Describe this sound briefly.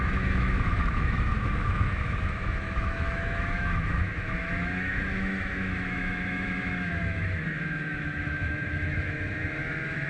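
Snowmobile engine running under way, heard from the rider's seat.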